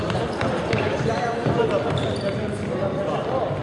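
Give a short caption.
Indoor futsal game: players' voices shouting and calling across an echoing sports hall, with scattered thuds of the ball being kicked and bouncing on the wooden floor.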